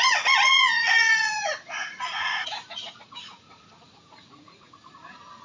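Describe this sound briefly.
Roosters crowing.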